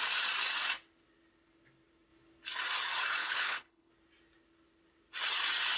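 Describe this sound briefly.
Aerosol contact cleaner sprayed through its extension straw into a small model-locomotive motor in three hissing bursts.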